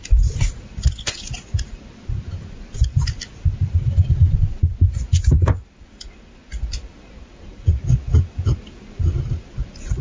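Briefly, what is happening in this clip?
Hand drawing on paper: quick, irregular strokes scratching across the sheet, with low bumps from the hand and paper against the desk and occasional sharp clicks.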